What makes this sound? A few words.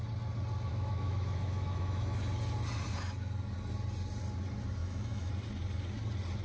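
freight train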